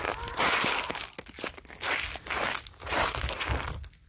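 Snow crunching in several irregular bursts, like feet or hands pressing into packed snow.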